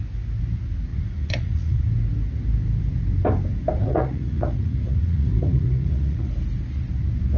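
Light taps and clicks of hands handling serabi pancakes and setting them into a glass bowl, bunched about three and a half to four and a half seconds in, over a steady low hum.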